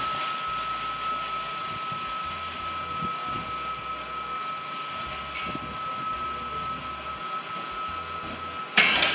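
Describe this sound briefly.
Feed mill machinery running with a steady, high-pitched motor whine, held at one pitch.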